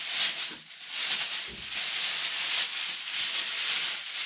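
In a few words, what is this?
plastic bag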